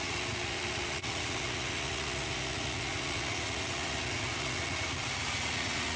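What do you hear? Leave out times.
Freshly built 2054 cc air-cooled Volkswagen flat-four stroker engine running steadily on a run stand during its cam break-in.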